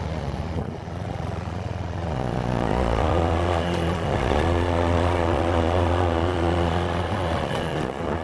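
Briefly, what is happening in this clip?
Motor scooter engine running at road speed, with wind rushing over the microphone and the sound of other traffic on the road.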